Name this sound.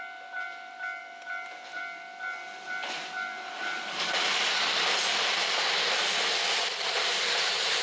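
train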